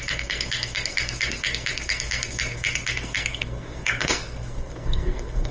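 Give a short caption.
Gum chewing close to the microphone.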